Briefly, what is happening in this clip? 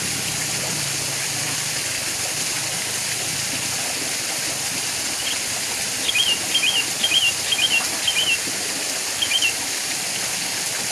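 Steady rush of water from a small waterfall and stream. Over it a bird calls in short runs of quick high chirps, several times.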